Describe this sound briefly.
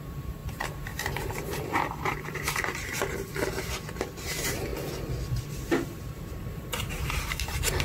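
Packaging being handled as a lighter is taken out of its box and its clear plastic bag.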